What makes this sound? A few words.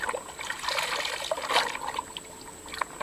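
water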